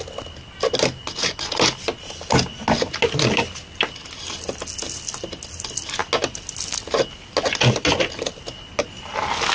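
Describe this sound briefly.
A flat metal pick scraping and chipping at packed dirt and gravel around an embedded stone, in a long run of sharp clicks and scratches.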